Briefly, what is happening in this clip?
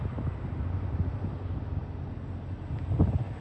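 Steady low hum of a parked tractor-trailer's diesel running.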